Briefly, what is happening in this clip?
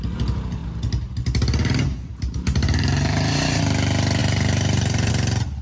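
Single-cylinder motorcycle engines, a Royal Enfield Bullet and a Hero Splendor, running with a steady pulsing beat.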